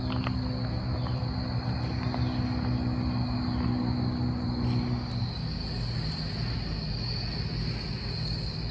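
Evening insect chorus: a steady high-pitched trilling that holds unbroken, over a low steady hum, part of which drops away about halfway through.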